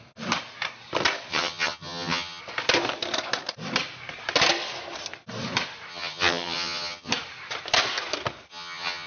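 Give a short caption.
Skateboard clattering and slapping on concrete steps and brick paving: many sharp knocks of the board hitting the ground and landing, with wheels rolling between them, over several attempts down a stair set. The sound stops abruptly a few times.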